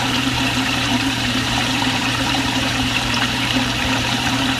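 Steady rush of water circulating in an aquaponics fish tank, with a low steady hum underneath.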